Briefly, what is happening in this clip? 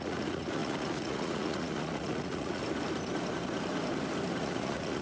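Small wooden boat's engine running steadily.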